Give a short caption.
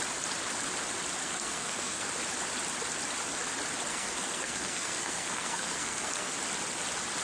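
Shallow stream running over rocks and stones: a steady, even rush of water.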